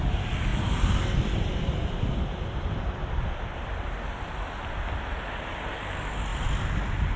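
Wind buffeting the microphone, a gusty low rumble. A fainter rush of passing street traffic rises about a second in and again near the end.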